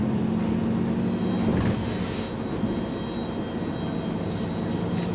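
City bus engine running with a steady low hum, heard from inside the passenger cabin as the bus drives along.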